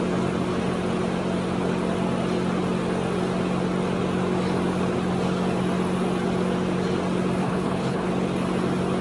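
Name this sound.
machine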